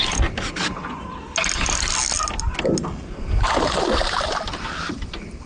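Spinning reel being cranked to bring in a hooked bass, its gears running in three spells of reeling: near the start, about one and a half seconds in and about three and a half seconds in.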